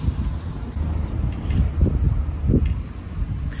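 Low, uneven rumble of wind buffeting a phone's microphone outdoors, with a couple of soft handling bumps about two seconds in as the phone is turned around.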